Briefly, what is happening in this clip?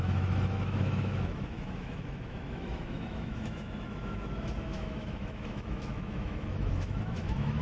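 Dennis Dragon double-decker bus's diesel engine heard from inside the passenger cabin, pulling away from a stop and picking up speed, its pitch rising several times as it climbs through the gears. In the later part a steady high whine joins the engine as the bus cruises.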